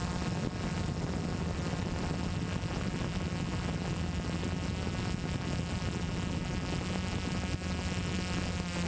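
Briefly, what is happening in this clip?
DJI S800 EVO hexacopter's six electric motors and propellers buzzing in flight, heard through the camera mounted on the drone.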